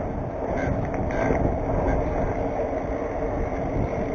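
Steady muffled rumble of wind and bicycle tyres rolling on asphalt, picked up by a GoPro sealed in its waterproof case while riding.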